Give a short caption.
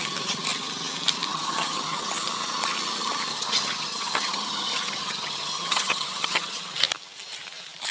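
Small motorcycle engine running steadily along a dirt trail, with scattered sharp crackling clicks.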